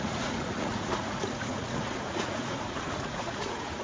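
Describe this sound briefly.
Horses wading through a shallow river, the water splashing and sloshing around their legs over a steady rushing noise.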